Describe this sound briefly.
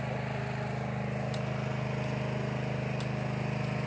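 A small engine running steadily at an even speed, a constant low hum.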